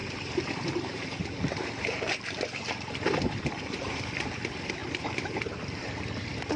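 Sea water splashing and sloshing around people wading waist-deep in small choppy waves, a steady wash with a few brief splashes.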